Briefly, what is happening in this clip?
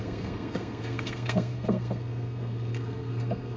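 A steady low mechanical hum runs under scattered sharp clicks and clanks of tools and metal parts as hose clamps on a cold air intake are worked.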